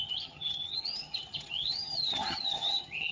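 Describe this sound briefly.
Songbirds chirping and twittering.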